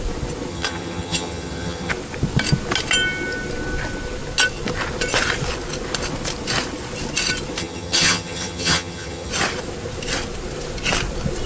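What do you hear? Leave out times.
Irregular clinks and taps of small hard objects knocking together.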